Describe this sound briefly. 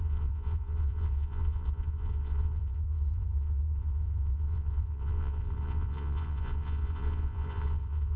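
ATV engine running steadily while riding, its note shifting a little up and down with the throttle, over a heavy low rumble.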